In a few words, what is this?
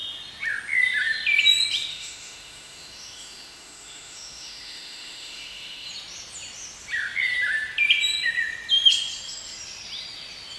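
songbird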